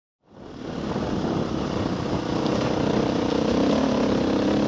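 Enduro motorcycle engine running steadily under way on a gravel trail, heard through the rider's onboard camera. Fades in about half a second in.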